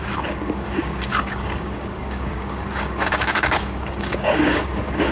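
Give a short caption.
A chunk of crunchy white frost being bitten and chewed.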